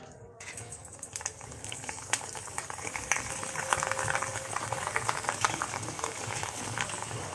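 Mashed-potato fingers deep-frying in hot oil in a wok: a steady sizzle full of small crackles and pops, starting about half a second in and growing louder.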